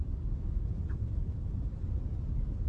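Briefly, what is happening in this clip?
A steady, loud low rumble with no clear pitch.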